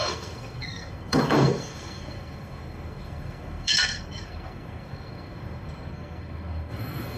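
A door shutting with a single thud about one and a half seconds in, then a sharper, shorter click about four seconds in.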